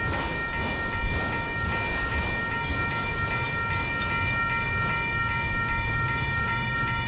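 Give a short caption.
Mechanical railroad crossing bell ringing continuously over the low rumble and wheel clicks of a long freight train's cars rolling slowly past.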